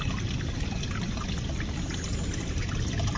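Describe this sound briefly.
Small stream trickling steadily over rocks.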